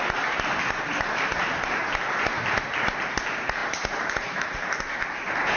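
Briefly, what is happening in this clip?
Audience applauding: many hands clapping steadily throughout.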